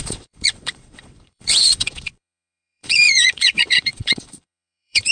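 An animal squealing: about five short, high-pitched squeals with a wavering pitch, separated by brief silences.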